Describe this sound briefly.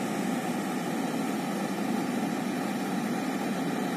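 Steady loud jet aircraft engine noise on an airport apron.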